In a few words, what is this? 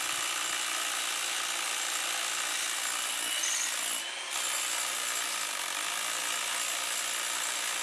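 hammer drill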